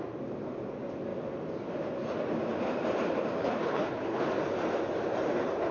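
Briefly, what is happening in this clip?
Victoria line tube train running through a tunnel, heard from inside the carriage.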